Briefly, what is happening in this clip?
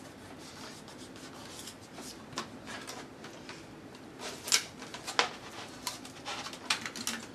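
Hands rubbing and burnishing tape down onto plastic drawing film over a woodblock, with scattered clicks and taps.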